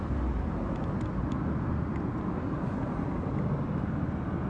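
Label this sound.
rumble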